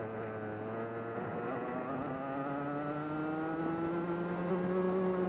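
DMAX racing kart's engine heard onboard: the note holds low for about two seconds, then climbs steadily for about four seconds as the kart accelerates, and drops sharply near the end as the throttle comes off.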